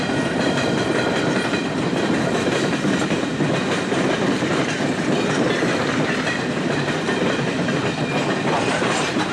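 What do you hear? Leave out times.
GE ES44AC diesel-electric locomotive approaching.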